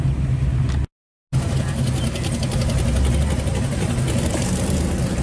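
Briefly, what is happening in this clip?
A 1962 Chevrolet four-door sedan's engine running with a steady, low exhaust note as the car rolls slowly past.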